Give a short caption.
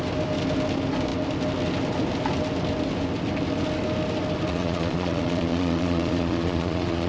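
Cab noise of a Kenworth T680 semi truck with a PACCAR MX13 diesel cruising at highway speed on a wet road: steady engine and road noise with a constant drone.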